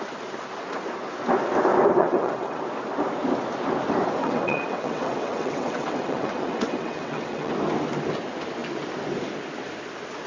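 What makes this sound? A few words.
thunder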